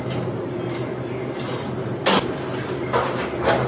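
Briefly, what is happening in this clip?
Irregular knocks, clicks and short scrapes of cabinet panels and door hardware being handled and fitted while a cabinet with a lift-up glass door is assembled, over a faint steady hum.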